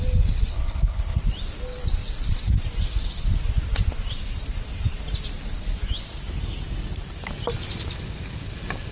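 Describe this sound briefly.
Small birds chirping on and off, with a few light knocks.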